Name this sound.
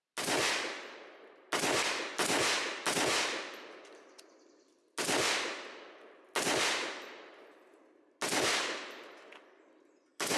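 gunshot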